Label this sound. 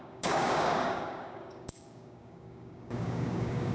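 pistol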